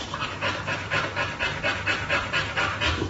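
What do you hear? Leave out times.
Boxer dog, recovering from knee surgery, panting quickly and evenly, a steady run of breathy pants.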